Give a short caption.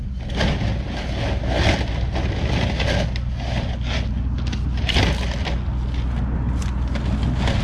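Crackling of corrugated plastic drain pipe being uncoiled and handled, with footsteps crunching on crushed rock, over a steady engine hum.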